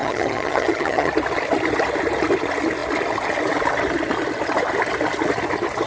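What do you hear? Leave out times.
Stream water trickling and splashing steadily over granite rocks into a pool.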